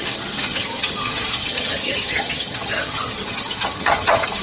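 Sliced onions frying in hot oil in a deep nonstick pan: a steady loud sizzle, with two sharp knocks of a utensil a little over three and a half seconds in.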